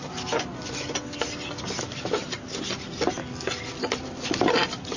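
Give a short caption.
Several knives chopping boiled beef tripe on wooden chopping blocks: quick, irregular, overlapping knocks of the blades through the tripe onto the wood.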